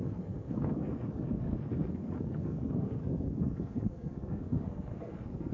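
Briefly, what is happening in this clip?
Wind buffeting the microphone on the water, with faint voices in the background and a couple of brief knocks.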